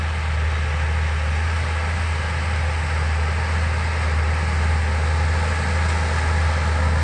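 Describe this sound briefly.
Fendt 720 Vario tractor's six-cylinder diesel engine working steadily under load, pulling a subsoiler, getting louder as it comes closer.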